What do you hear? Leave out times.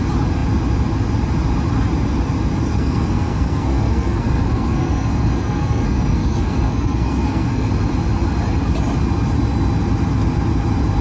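Steady cabin noise inside a Boeing 737 MAX 8-200 on approach: rushing airflow and the hum of its CFM LEAP-1B engines, heavy in the low end, with a few faint steady tones above it.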